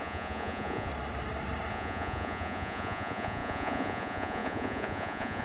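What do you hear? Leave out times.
Crawler bulldozer working: its diesel engine runs steadily while the steel tracks clank and rattle.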